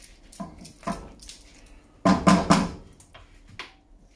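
Spoon stirring and scraping thick creamy pie filling in a frying pan, with a quick run of about three louder knocks against the pan a little over two seconds in.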